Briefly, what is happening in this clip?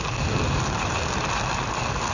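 Metal spoon stirring rice in a metal camping pot, light irregular clicks and scrapes against the pot's side, over a faint steady background.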